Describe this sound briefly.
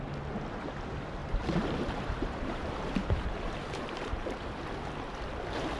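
River water rushing and splashing around a kayak in choppy, fast current, heard at water level.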